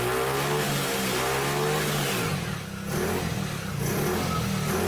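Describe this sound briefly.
2013 Peace Sports 50 scooter's 49cc 139QMB four-stroke single-cylinder engine running, its throttle blipped several times so the engine note rises and falls between spells of idle. It is running on a newly fitted replacement stator that cured its no-spark condition.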